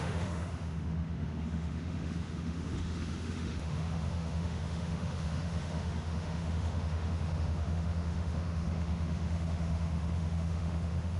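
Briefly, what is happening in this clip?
Kubota DC-70X crawler rice combine harvester's diesel engine running steadily with a low hum while it harvests.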